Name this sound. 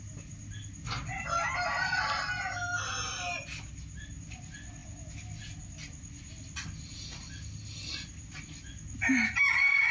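rooster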